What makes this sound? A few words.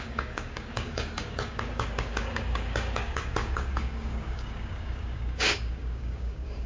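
hand patting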